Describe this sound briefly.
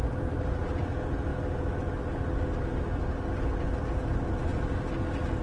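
Semi-truck's diesel engine and road noise heard from inside the cab while driving at highway speed: a steady rumbling drone with a constant hum running through it.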